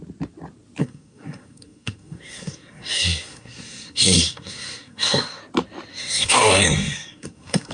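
Plastic toy animal figures clicking and knocking together in a play fight, with a person making vocal fight noises for them: a hiss, short breathy bursts and one louder wavering cry about six and a half seconds in.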